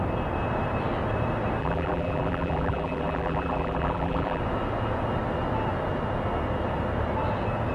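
Steady low rumble of a large hopper dredger's engines and propellers as the ship moves slowly under way, with a faint steady high whine on top.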